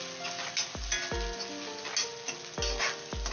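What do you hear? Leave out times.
Onions and chillies sizzling in hot oil in a black iron kadai while a metal spatula stirs them, scraping and knocking against the pan again and again.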